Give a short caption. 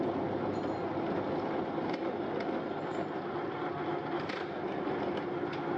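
Gear hobbing machine running steadily as its hob cuts teeth into a stack of steel sprocket blanks under a stream of cutting coolant, with a few light ticks.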